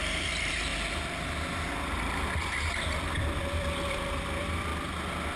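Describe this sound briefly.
Go-kart driving fast, recorded onboard: the motor's whine rises and falls with speed through the corners, over a heavy low rumble of wind and vibration on the camera. Brief stretches of hiss come and go.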